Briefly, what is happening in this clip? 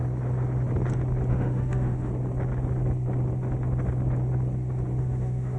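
Small motorboat's engine running steadily under way: a constant low drone with a rushing noise over it.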